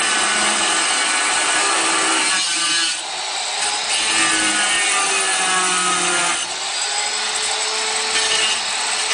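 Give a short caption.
Handheld electric tile cutter's blade grinding through a glazed ceramic floor tile: a steady grinding hiss over a motor whine whose pitch wavers as the load changes.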